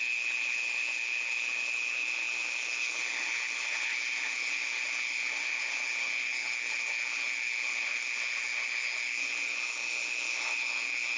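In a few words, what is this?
rotary tool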